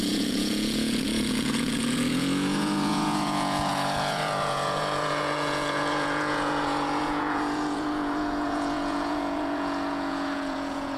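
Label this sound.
model airplane engine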